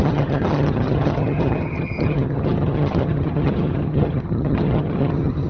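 Wind buffeting the camcorder microphone in a steady, gusting rumble. A short high whistle blast sounds about one and a half seconds in, as a referee's whistle does when a play ends in a tackle.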